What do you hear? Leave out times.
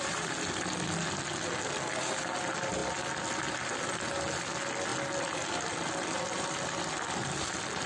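Sauce simmering in a clay tajine, a steady low sizzle and bubbling.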